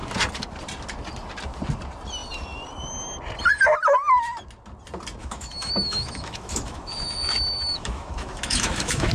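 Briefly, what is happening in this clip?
Deer hounds penned in a metal truck dog box whining and yelping in excitement, over rattling and knocking from the box.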